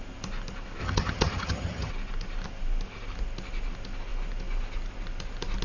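Stylus tapping and scratching on a tablet screen while handwriting: irregular light clicks over a low steady hum.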